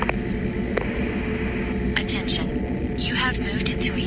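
Brief voice fragments over a steady low droning hum, with a few sharp clicks.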